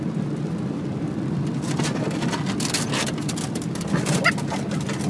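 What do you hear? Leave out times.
Car cabin noise from driving, a steady low rumble.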